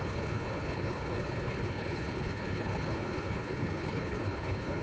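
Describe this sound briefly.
A 250,000 BTU heater burner running, its flame jetting from the nozzle.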